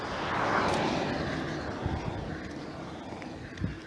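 A passing vehicle: a rushing noise that swells about a second in, then slowly fades away.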